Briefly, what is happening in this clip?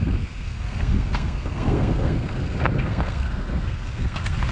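Rocky Mountain Slayer Carbon 50 mountain bike ridden down a rough trail: wind rushing over the GoPro microphone, with tyres rolling over the ground and frequent short clicks and rattles from the bike.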